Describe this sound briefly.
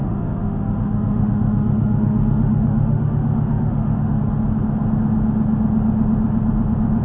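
Car cabin noise while cruising at a steady 42 mph: an even drone of engine and tyre noise that holds level throughout.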